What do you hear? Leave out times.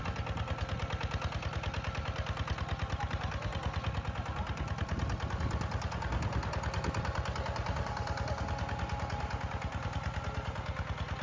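Kubota walk-behind tractor's single-cylinder diesel engine running with a rapid, even beat as it pulls a plough through the soil under load.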